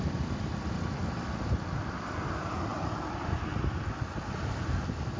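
Wind buffeting the microphone and road noise from a moving motorbike, a dense, uneven rumble, with a hiss that swells and fades around the middle.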